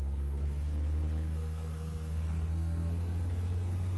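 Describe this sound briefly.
Engine of a BMW Compact race car, heard on board, pulling up through the gears.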